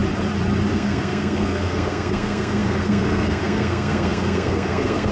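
Motorboat engine running steadily at speed while towing a tube, a constant low hum over an even rushing hiss.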